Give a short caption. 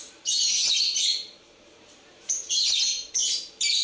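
Lovebirds chirping in four bursts of rapid, high chirps with short quiet gaps between them.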